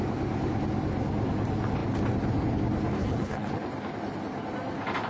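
Steady low rumble of a sailing ship under way at sea, heard below deck, with a brief rustle about four and a half seconds in.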